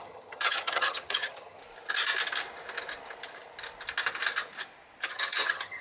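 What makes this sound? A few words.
metal parts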